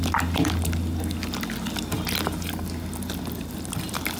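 Silicone spatula stirring flour into thin date-jaggery syrup in a stainless steel pot: soft, wet mixing and scraping with a few sharp clicks, the loudest two about half a second in.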